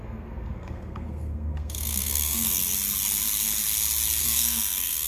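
Fishing reel being cranked by hand: a steady mechanical whirr of its gears that starts suddenly about two seconds in.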